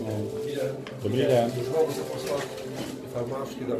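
Speech only: people talking, the words indistinct.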